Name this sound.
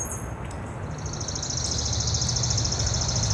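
animal trill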